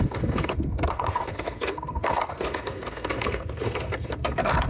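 Things being handled and moved about: irregular knocks, clatter and scraping, with several sharper knocks about a second, two seconds and four and a half seconds in.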